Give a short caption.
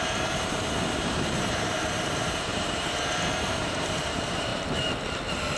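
Traxxas E-Maxx RC monster truck's electric motor and drivetrain whining.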